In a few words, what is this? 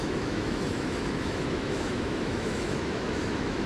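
dam waterfall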